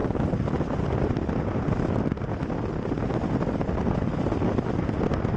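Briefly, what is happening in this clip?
Steady rushing noise of wind on the microphone of a camera mounted on the outside of a moving car, mixed with tyre and road noise on a wet road.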